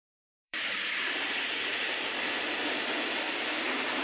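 A steady, even hiss of rushing noise that starts abruptly just under a second in and holds level.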